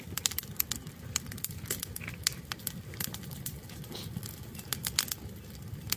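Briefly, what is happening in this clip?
Open wood fire of sticks and dry leaves burning: rapid irregular crackles and pops over a steady low rush of flame.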